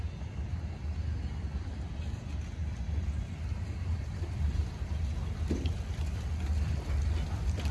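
Freight train of covered hopper cars rolling past: a steady low rumble of steel wheels on rail, with a few sharper clicks and squeals of the wheels, more of them near the end.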